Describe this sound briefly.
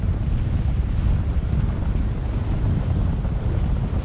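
Wind buffeting the microphone of an action camera mounted on the roof of a moving car, a steady, rumbling noise with road noise mixed in.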